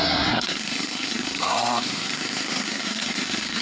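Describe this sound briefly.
A bus approaching along the road.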